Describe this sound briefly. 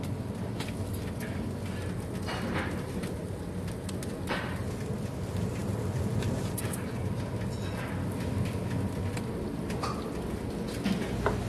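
Salted mackerel sizzling on a grill rack under the heating elements, with scattered crackles and pops over a steady low hum.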